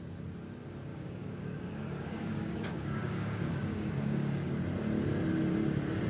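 A motor vehicle engine running, growing steadily louder, then cut off suddenly near the end.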